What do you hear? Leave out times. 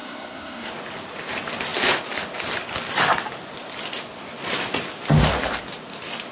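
Plastic courier mailer bags crinkling and crumpling in irregular bursts as they are picked up and handled.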